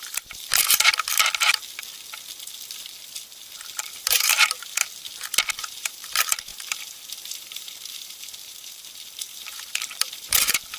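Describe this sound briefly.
Underwater crackling.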